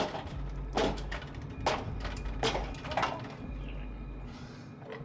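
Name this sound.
floor jack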